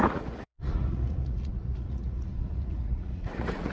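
Mountain bike riding down a dirt trail: a steady low rumble of tyres on the ground and wind on the bike-mounted microphone. The sound cuts out for a moment under a second in, and gets louder and busier, with many short rattles, near the end.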